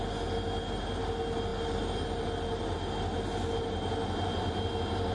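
Twin WDG3A diesel-electric locomotives with ALCO 16-cylinder engines running steadily as they draw the train slowly in. The sound is a loud, even low throb with a steady hum over it.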